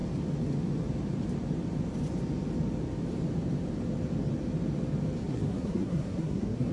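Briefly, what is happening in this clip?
Jet airliner cabin noise: a steady, even low rumble with a faint steady hum over it.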